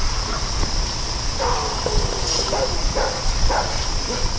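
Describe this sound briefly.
Several dogs at play, giving scattered short barks and whines.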